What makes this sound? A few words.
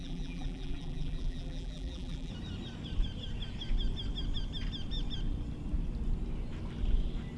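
billhook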